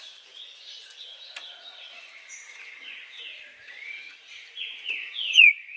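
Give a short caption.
Green-winged saltator (trinca-ferro) singing: two loud runs of about eight quick, downward-slurred whistled notes.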